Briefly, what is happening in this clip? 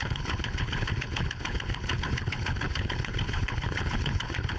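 Steady mechanical running of the harvest machine's engine and grain unloading auger, a fast even pulsing drone, as shelled corn is augered out of the spout into a grain trailer.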